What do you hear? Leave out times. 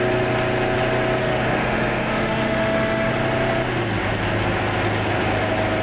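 Car engine running steadily at cruising speed, heard from inside the cabin over a hiss of tyres on the road.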